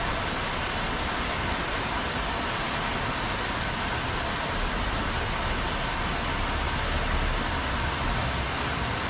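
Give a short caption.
Heavy rain falling steadily on wet paving tiles, an even hiss with a low rumble underneath.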